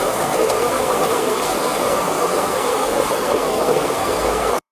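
Dumplings deep-frying in a pot of hot oil: a steady sizzle that cuts off suddenly near the end.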